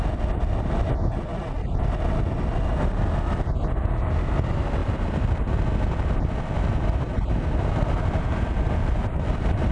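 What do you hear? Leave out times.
Steady wind buffeting on a bike-mounted camera's microphone at road speed, with the 2016 Yamaha FZ-07's parallel-twin engine running underneath.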